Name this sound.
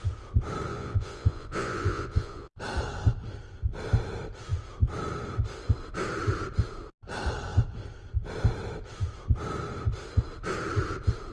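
breathing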